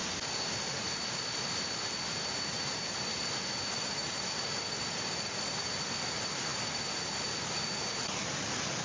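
Waterfall: a loud, steady rush of falling water. A thin, steady high tone runs over it and stops about a second before the end.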